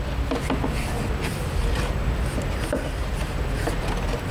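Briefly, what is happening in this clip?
Scattered light clicks and scrapes of an automatic transmission clutch friction disc being lifted and handled in a plastic tub of red transmission fluid.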